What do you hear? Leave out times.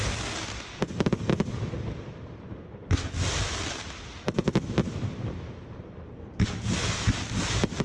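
Fireworks display.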